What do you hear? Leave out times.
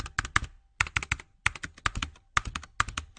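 Computer keyboard typing.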